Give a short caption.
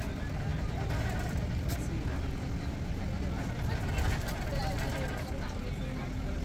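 Steady low rumble of a car's engine and tyres heard from inside the cabin while driving through city traffic, with faint voices talking in the background.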